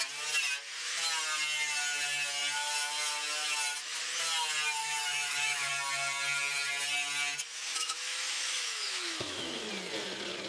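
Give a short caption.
Angle grinder with a wire cup brush scrubbing paint and rust off a steel truck grille: a steady motor whine over a loud scraping hiss.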